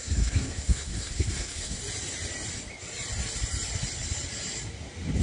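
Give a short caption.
Wind outdoors.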